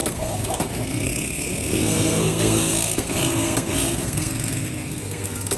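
A motor vehicle's engine passes close by, loudest from about one and a half to three seconds in and then fading. Two sharp cleaver chops on a wooden block come about half a second and half a second in.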